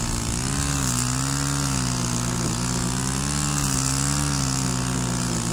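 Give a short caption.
Stihl FS 130 petrol brush cutter running steadily with Echo Black Diamond 2.7 mm twisted-square trimmer line, mowing meadow grass.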